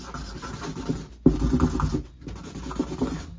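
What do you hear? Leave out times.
Sharpie marker scribbling fast, its felt tip scratching in quick back-and-forth strokes.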